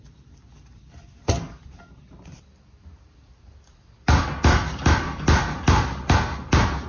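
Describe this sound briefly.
A hammer driving a screwdriver against the metal lock ring on a plastic fuel tank, to turn the ring tight over a new fuel pump assembly.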